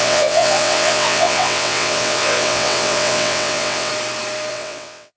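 Loud, steady whoosh of a household appliance's electric fan motor, with a steady whine over it, that fades slightly and cuts off about five seconds in.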